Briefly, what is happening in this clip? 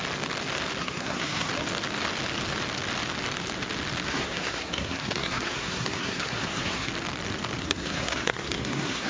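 Steady rain falling, with many small drop taps and a few louder ones.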